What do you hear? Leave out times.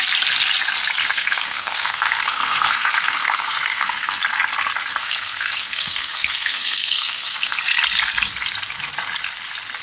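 Breaded, cheese-stuffed green chilies deep-frying in hot oil in a pan: a dense, steady crackling sizzle that gradually dies down.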